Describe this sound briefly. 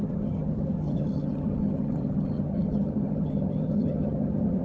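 Steady engine drone of a car cruising, heard from inside the cabin and holding nearly one pitch.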